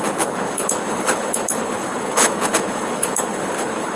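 Three faint computer mouse clicks over near silence, each a quick double tick of button press and release.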